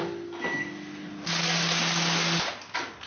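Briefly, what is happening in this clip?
A wooden chopping board knocked down onto a kitchen table.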